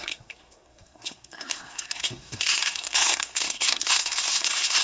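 Crinkling of a small clear plastic bag of LEGO pieces being pulled open. It starts about halfway in, after a few light clicks, and continues to the end.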